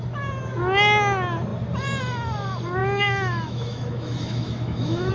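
Cats meowing for food: about five drawn-out meows in a row, each rising and then falling in pitch, while dry food is held out to them. A steady low hum runs underneath.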